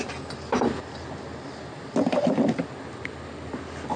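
A few brief handling sounds: a short knock about a second in, then a short cluster of knocks and rustles just past two seconds, and a faint click near the end, over quiet room tone.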